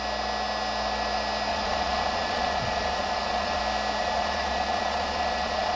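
Screw-Saver screwdriver-grinding machine running, its double-cut carbide burr spinning freely with a steady high whine and motor hum. The blade is being lowered toward the burr but has not yet touched it, so the pitch holds unchanged.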